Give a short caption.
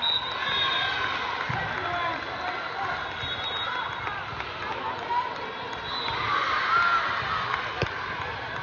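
Indoor volleyball gym: volleyballs being hit and bouncing on the court with repeated knocks, over chatter and calls from players and spectators, echoing in a large hall.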